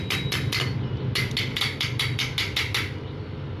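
Steel pliers tapping repeatedly on a fresh stick-welded aluminium bead on an aluminium fan blade: a quick run of four sharp metallic taps, a short pause, then about nine more at roughly five a second, each with a light ring. The tapping tests whether the aluminium weld has fused; it holds.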